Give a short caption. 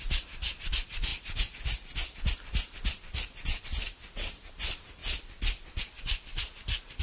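Fast, rhythmic hand sounds right at a condenser microphone.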